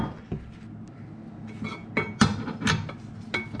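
Irregular metallic clinks and knocks of steel sockets and a socket bar being handled against a steel bench vise and an aluminium motorcycle swingarm while it is set up to press out the worn swingarm bearings. About half a dozen sharp clinks, the loudest near the end.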